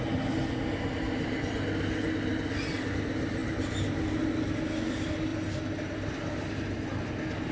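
Freight train of empty flat wagons behind a diesel locomotive rolling past on the rails: a steady rumble with a low hum.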